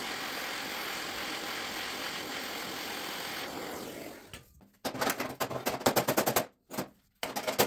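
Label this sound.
welding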